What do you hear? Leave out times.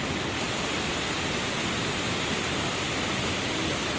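Cold lahar, a volcanic mudflow of muddy water and sediment, rushing down a river channel in a steady, unbroken noise.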